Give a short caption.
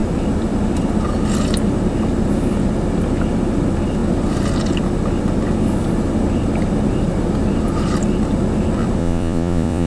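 Freight train on the track.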